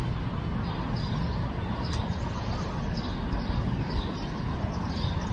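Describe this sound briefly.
Steady low engine rumble outdoors.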